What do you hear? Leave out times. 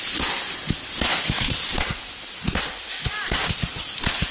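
Rice being threshed by hand.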